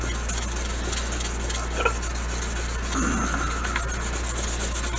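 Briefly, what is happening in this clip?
Hand-sanding a steel axe head: sandpaper rubbed in quick, even back-and-forth strokes over the punch-engraved face.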